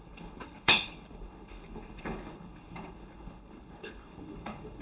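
A metal spoon clinking and scraping on a ceramic plate of rice: scattered light clicks, with one sharp clack about a second in.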